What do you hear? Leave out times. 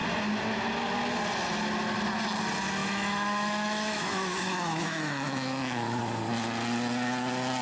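Rally car engines driven hard on a wet circuit, a Subaru Impreza rally car among them, revving up and dropping back again and again through gear changes and lifts for the corners.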